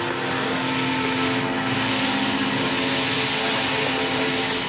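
Flaked barley sliding off a metal hanging-scale pan into a plastic tub: a steady rushing hiss of grain that grows stronger about two seconds in, over a constant machine hum.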